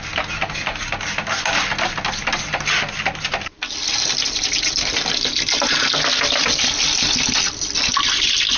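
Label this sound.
pouring water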